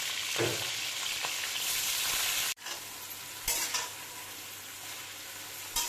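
Cauliflower florets sizzling as they fry in hot oil in a kadai, with a steady hiss. A flat metal spatula stirs them and scrapes against the pan a couple of times.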